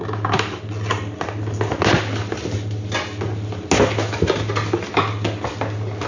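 Cardboard box being handled and its flaps pulled open by hand: scraping, rustling and a string of sharp knocks, the loudest about one and a half seconds in and another about three and a half seconds in.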